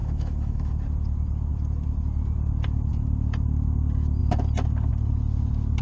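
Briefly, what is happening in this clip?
Scattered scrapes and clicks of hands working plastic and metal parts in a BMW 3 Series front wheel well, sliding the headlight ballast forward to reach its connector clips, over a steady low hum.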